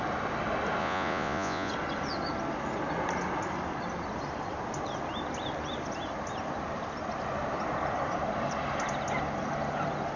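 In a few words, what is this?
bird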